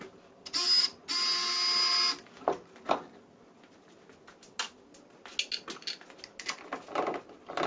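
A power tool running in two spurts, a short one about half a second in and a longer one of about a second right after, followed by a string of light clicks and knocks as bolts and metal fittings on an outboard motor's transom bracket are handled.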